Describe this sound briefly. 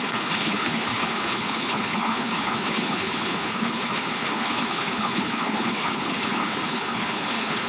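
Seafood in red curry-paste sauce sizzling and bubbling in a pan on the hob, a steady hiss.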